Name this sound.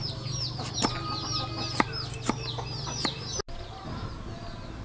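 chicken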